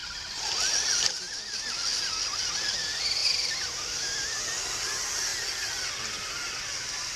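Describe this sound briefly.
Scale RC crawler trucks driving through mud and puddles: small electric motors running, with splashing as they push through the water, and people talking in the background.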